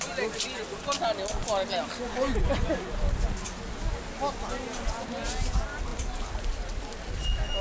Soundscapes > Urban
LNDN SOUNDS 037
Recordings from near a street market stall in a mostly Indian / Bangladeshi neighborhood of London. Quite noisy and chaotic. Unprocessed sound, captured with a Zoom H6
bustling, city, london, market, neighbourhood